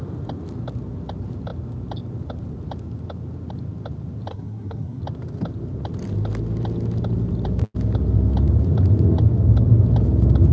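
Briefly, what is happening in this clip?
Steady low rumble of a car heard from inside the cabin.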